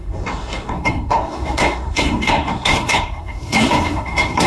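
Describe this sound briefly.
Light, irregular metallic clicks and taps of a stainless steel screw and nut being handled against a diamond-plate metal tray and its mounting bracket as the nut is started by hand.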